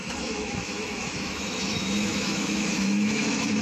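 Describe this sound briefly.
Rumble of a freight train at a grade crossing fading after it has cleared, over a steady hiss of road noise.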